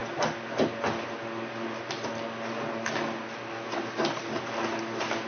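Vinyl door wrap being pressed and smoothed onto a car door with a hand squeegee: irregular short scraping and rubbing strokes over a steady low hum.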